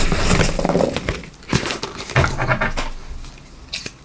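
Packaging being handled and torn open by hand: a run of short rustles, crinkles and light knocks, loudest right at the start and thinning out toward the end.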